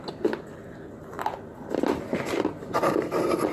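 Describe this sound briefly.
A person biting and chewing hard, brittle white sticks.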